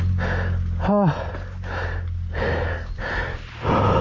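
A person breathing hard in quick, regular breaths, with a short voiced grunt about a second in. A motorcycle engine idles low underneath and fades out near the end.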